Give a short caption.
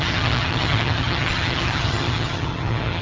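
Union Pacific steam special headed by Big Boy 4014 passing under power.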